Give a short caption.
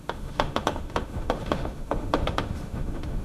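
Chalk writing on a blackboard: a string of quick, irregular taps and short scratches as letters are written.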